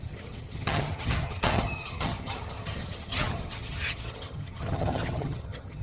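Black-headed caique calling in short, harsh squawks with a brief thin whistle, amid scattered clicks and knocks.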